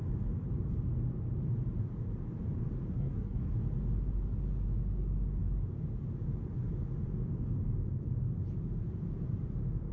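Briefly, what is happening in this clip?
Inside the cabin of a 2018 BMW 218i Active Tourer cruising on the road: its 1.5-litre three-cylinder turbo petrol engine and tyre noise make a steady low drone.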